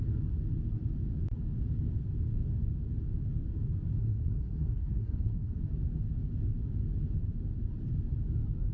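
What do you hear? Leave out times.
Steady low rumble of a Boeing 747-8 in flight, heard inside the cabin: GEnx-2B engine noise and airflow over the fuselage.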